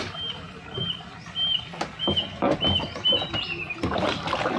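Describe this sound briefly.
Water splashing and knocks from a fish trap being hauled up beside a boat.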